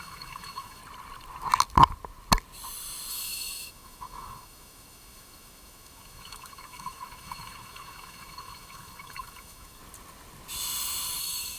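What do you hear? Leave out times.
Scuba diver's regulator breathing, heard underwater through the camera housing.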